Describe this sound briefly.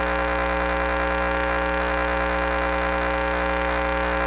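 Steady electrical hum made up of several constant tones, unchanging throughout.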